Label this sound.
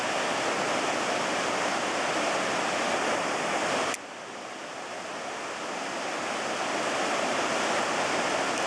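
river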